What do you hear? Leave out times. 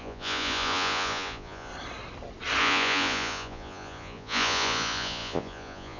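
Person blowing breaths into an inflatable camping pillow by mouth.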